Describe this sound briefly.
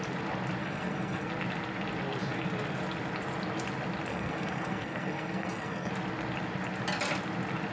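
Fish stew bubbling steadily at a boil in a clay pot.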